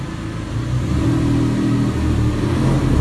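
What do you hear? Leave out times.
Porsche 911 (996) flat-six cold-started after four months of winter storage.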